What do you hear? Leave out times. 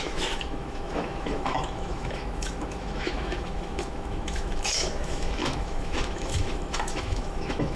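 Close-miked eating sounds: irregular chewing and biting with wet mouth noises, mixed with small clicks of chopsticks against plates.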